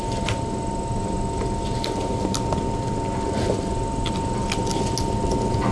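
Steady low rumble with a constant thin whine running through it, and scattered light clicks and taps as kittens move around and nose into a plastic dish.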